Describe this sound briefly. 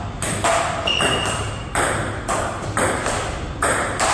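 Table tennis ball being hit back and forth in rallies: a run of quick, sharp clicks from paddle strikes and bounces on the table, with short pauses between points.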